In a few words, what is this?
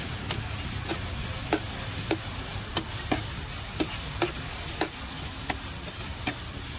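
spatula on griddle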